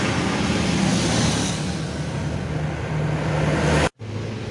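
Steady background noise with a low hum and hiss, no distinct event; the sound cuts out completely for a moment about four seconds in, then resumes.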